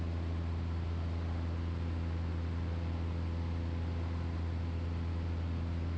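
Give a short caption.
Super Decathlon's four-cylinder Lycoming engine and propeller running steadily, heard from inside the cockpit as an even, unbroken drone with a strong low hum.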